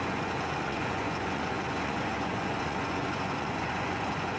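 Mahindra 8560 tractor's diesel engine idling steadily at a low idle of about 750 rpm, its mechanical injection pump's idle screw turned down from about 900 rpm.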